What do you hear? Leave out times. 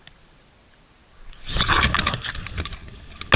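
Underwater audio from a Water Wolf HD fishing camera being pulled through the water.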